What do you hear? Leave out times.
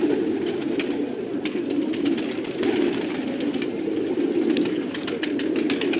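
A flock of gola pigeons cooing without a break, many low coos overlapping into a steady murmur.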